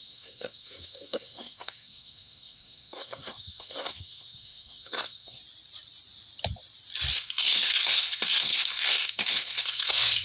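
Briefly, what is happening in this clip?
Stir-fry sizzling in a wok over a wood fire.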